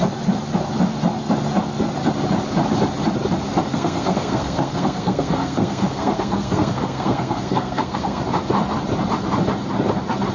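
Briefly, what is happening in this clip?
Two steam locomotives, SR Q class 0-6-0 No. 30541 leading BR Standard Class 5 4-6-0 No. 73156, working a passenger train away with a rhythmic chuffing from their exhausts and a steady hiss of steam.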